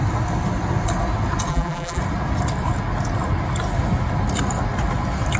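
A man chewing a mouthful of taco, with scattered small mouth clicks, over a steady low rumble.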